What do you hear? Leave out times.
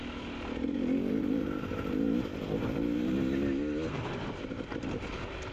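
Motorcycle engine revving up and dropping back again and again under uneven throttle, as when a bike is ridden over a rough creek bed.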